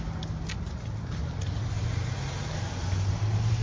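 City street traffic: a vehicle engine's low, steady hum with road noise, growing louder near the end as it passes close by.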